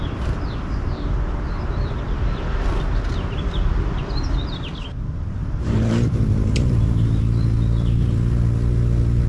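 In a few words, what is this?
engine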